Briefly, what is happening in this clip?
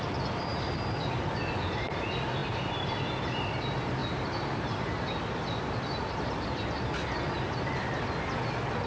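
Outdoor ambience: a steady low hiss with faint, distant bird chirps, broken by a few sharp clicks.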